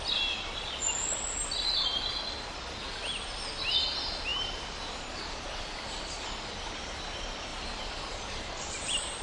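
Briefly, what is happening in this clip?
A forest stream running over rocks, with many birds chirping and calling over the water.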